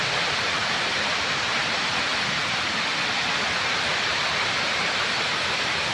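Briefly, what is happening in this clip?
A steady, even rushing noise that holds at one level throughout, with no distinct events.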